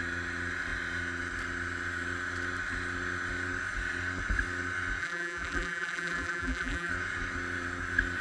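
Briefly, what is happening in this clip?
Snowmobile engine and track running at a steady cruising speed, a steady high whine sitting over the engine note, with a few short knocks.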